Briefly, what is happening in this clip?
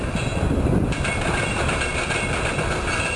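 Freight train of coal hopper cars rolling steadily past, the wheels clattering over the junction's crossing diamonds.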